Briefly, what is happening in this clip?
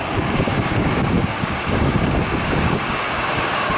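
Boeing 737 airliner's jet engines running at taxi power, with a faint high whine, under a heavy, gusty rumble of wind on the microphone.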